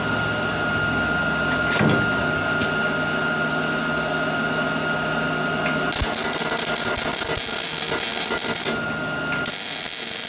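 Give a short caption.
Wire-feed welder arc crackling as a bracket is welded onto a steel exhaust muffler.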